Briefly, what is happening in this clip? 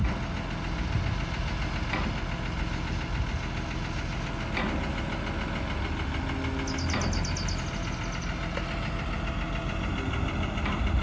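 Mobile crane's diesel engine running steadily, with a few short knocks.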